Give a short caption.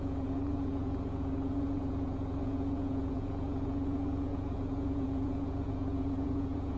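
Hoover AXI front-loading washing machine in its 1600 rpm final spin: the drum and motor give a steady, loud whine that pulses gently and regularly over a low hum.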